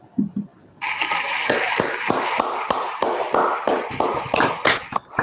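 A few people clapping, starting about a second in after a moment of silence and thinning out near the end.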